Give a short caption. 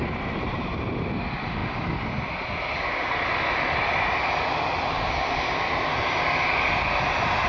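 Airbus A319 airliner's twin jet engines at taxi power, a steady whine and rush that grows gradually louder as the aircraft approaches.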